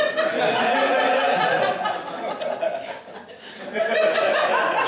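A live theatre audience laughing. The laughter dies down about three seconds in and picks up again about a second later.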